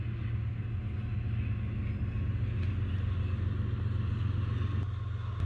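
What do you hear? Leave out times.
An intermodal freight train's trailer-laden flatcars roll past with a steady rumble of wheels on rail.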